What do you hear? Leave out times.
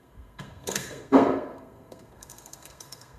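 Handling noises from fitting a rubber rub rail onto a jet ski's hull edge and setting a hand rivet tool against it. There are a few quiet, sharp clicks and knocks.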